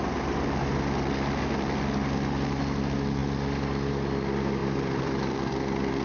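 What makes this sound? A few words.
helicopter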